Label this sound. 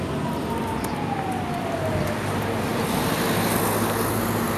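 traffic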